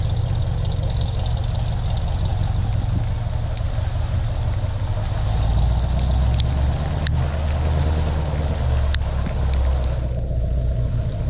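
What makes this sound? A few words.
car engine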